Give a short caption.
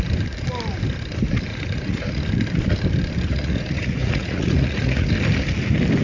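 Bicycle rolling fast over a dirt and gravel path: rumbling tyre noise with wind rushing over the microphone.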